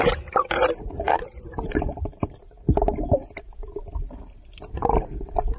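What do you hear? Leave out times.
Water splashing and sloshing around a camera at the surface, mixed with a diver's heavy breathing through a snorkel, in loud irregular bursts.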